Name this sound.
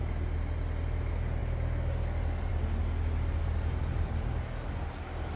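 car engine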